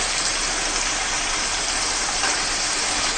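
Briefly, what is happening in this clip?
Raw banana slices deep-frying in hot oil in a kadhai, a steady sizzling hiss.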